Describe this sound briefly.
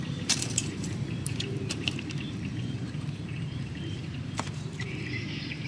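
Birds chirping in bursts over a steady low outdoor background, with scattered sharp clicks and pops throughout.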